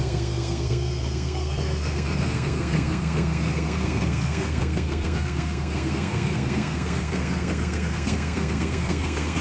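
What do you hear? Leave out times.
Road traffic.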